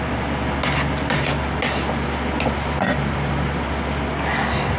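Eating utensils clinking against a plate: about six short, sharp clinks between one and three seconds in, the loudest about three seconds in.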